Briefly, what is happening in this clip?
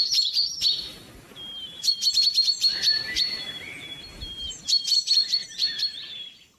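Songbirds singing.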